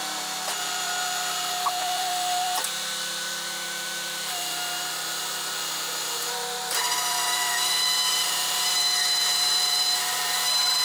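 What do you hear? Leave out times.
Tilt-tray tow truck's hydraulics and winch running as a car is let down the tray.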